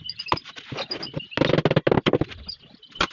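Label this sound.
hammer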